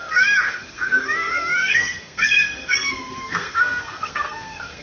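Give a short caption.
A dog howling.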